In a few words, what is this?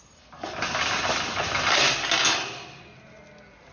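gate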